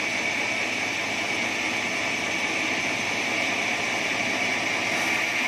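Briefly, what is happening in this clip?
Sawmill bandsaw running steadily, its blade sawing through an acacia wood beam with an even, high-pitched hiss.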